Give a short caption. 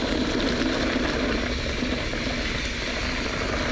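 Wind buffeting the microphone while riding downhill at speed: a steady rushing noise with a low, even hum underneath.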